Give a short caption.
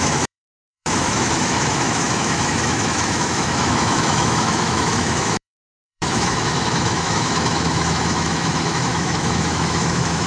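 Kartar 4000 combine harvester running while it cuts and threshes standing wheat.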